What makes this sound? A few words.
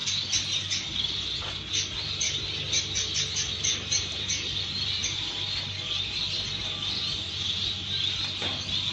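finches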